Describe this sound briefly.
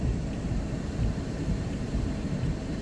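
Heavy rain falling on a car's roof and windshield, heard from inside the cabin as a steady dense low rumble with scattered drop ticks.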